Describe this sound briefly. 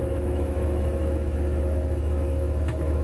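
Machinery running steadily: a constant low rumble with a steady hum over it and a few scattered clicks.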